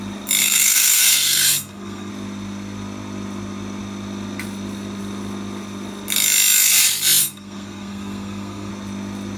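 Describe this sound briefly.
Automatic bandsaw blade sharpener running.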